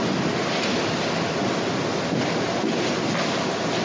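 Steady hiss of room noise, with a few faint brief sounds a little past halfway.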